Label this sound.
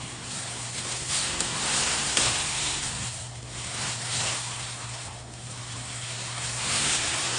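plastic mulch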